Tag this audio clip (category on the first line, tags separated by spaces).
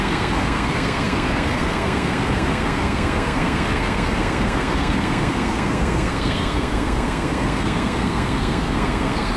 Soundscapes > Nature
data-to-sound sound-installation Dendrophone raspberry-pi modified-soundscape weather-data natural-soundscape alice-holt-forest phenological-recording soundscape artistic-intervention nature field-recording